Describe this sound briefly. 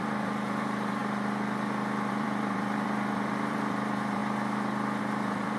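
An engine running steadily at a constant speed, giving an unbroken hum.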